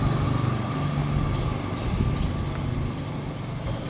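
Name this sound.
street traffic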